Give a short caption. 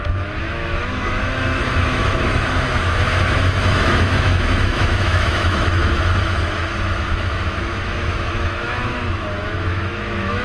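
Snowmobile engine running under load through powder snow, its pitch rising and falling again and again with the throttle, heard from the rider's helmet.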